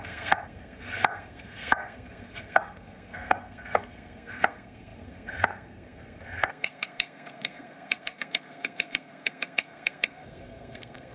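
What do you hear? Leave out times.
A steel kitchen knife pulled again and again through a handheld pull-through knife sharpener, about eleven scraping strokes.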